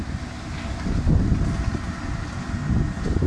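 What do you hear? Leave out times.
A 14-ton Doosan excavator's diesel engine running while it works a tree shear in a tree, with wind buffeting the microphone in uneven low gusts over it.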